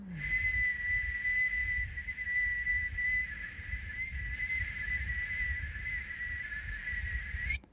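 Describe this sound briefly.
A man whistling through his lips: two long, steady, high held notes.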